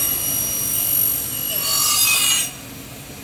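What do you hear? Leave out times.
Crater A 450 upcut miter saw's 450 mm blade cutting through a clamped metal profile under a lubricating mist spray.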